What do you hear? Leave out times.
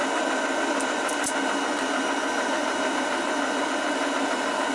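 Space heater running with a steady whirring noise and a faint fixed hum. A few faint clicks come through now and then.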